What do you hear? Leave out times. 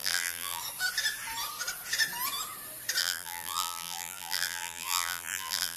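A pair of grey-cowled wood rails calling in duet: loud, repeated short rising notes in quick succession, going on without a break.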